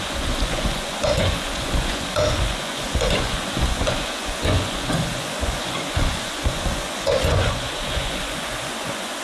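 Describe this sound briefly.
Sweet potato balls deep-frying in a pan of oil: a steady sizzle.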